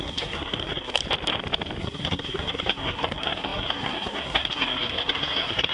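Wind buffeting the microphone aboard a sailboat under way, a loud, uneven rumble with scattered crackles, over the rush of choppy water.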